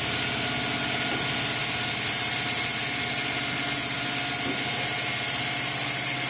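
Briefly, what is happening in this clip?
CNC automatic belt-polishing machine for pliers running.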